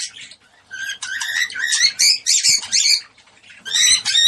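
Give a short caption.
Cockatiel mating calls.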